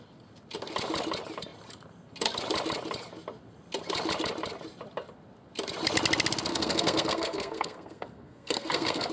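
Tecumseh small engine on a push lawn mower being pull-started again and again: about six separate bursts of cranking, each roughly a second long. About five and a half seconds in, the engine catches and runs for about two seconds, then dies.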